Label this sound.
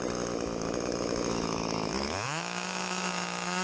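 chainsaw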